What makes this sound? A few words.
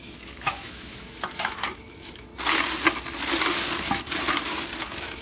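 plastic wrapping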